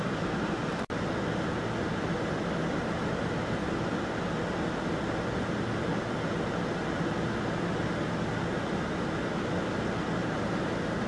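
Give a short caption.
Steady, even drone of a Kombi minibus engine idling, heard from inside the closed cabin.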